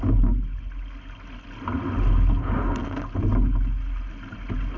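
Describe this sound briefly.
Single racing scull being rowed.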